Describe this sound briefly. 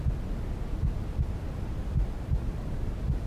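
Deep brown noise: a steady low rushing hiss.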